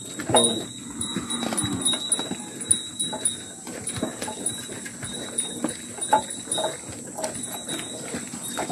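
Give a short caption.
Hooves of a cow drawing a wooden cart clopping at a walk on a paved road, with irregular knocks and rattles from the loaded cart as it rolls.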